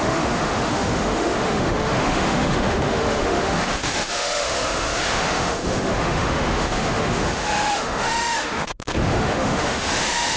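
Armattan F1-4B racing quadcopter in flight, heard on its onboard camera: heavy wind rush with the whine of its Cobra 2204 2300kv motors and three-blade props rising and falling with throttle. The sound cuts out briefly twice, about two-thirds through and again near the end.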